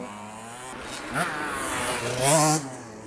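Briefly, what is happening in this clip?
Small motocross bikes' engines revving up and down as the riders work the throttle through a rutted corner, the pitch rising and falling again and again.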